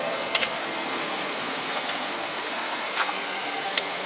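Steady hiss of an airliner cabin's air conditioning in a Boeing 777-300ER, with a sharp click about half a second in and a fainter one near three seconds.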